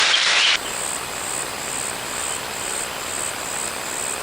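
A loud steady hiss with a few short chirps cuts off abruptly under a second in. After it comes a faint, high-pitched insect call that pulses about twice a second.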